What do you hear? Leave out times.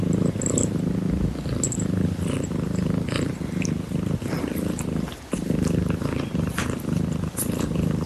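Domestic cat purring, a low, even, pulsing purr, with a few brief breaks, while it is being stroked.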